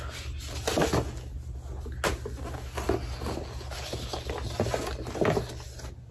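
Paper cross-stitch pattern leaflets rustling and shuffling as they are sorted and picked up by hand, with a crisp click about two seconds in.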